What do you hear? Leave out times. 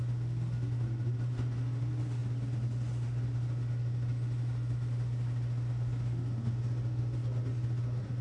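A loud, steady low hum that does not change, with a faint murmur of voices underneath.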